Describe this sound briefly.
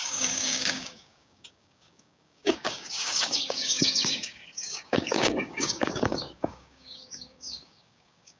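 Dry fallen leaves rustling and crackling in bursts as a cat paws at and drags a dead bird across them, with short pauses between the bursts.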